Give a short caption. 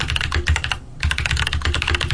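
Touch-typing on an Angry Miao Cyberboard Xmas Special custom mechanical keyboard with Ethereal Panda tactile switches and GMK Noel keycaps, set on a deskmat.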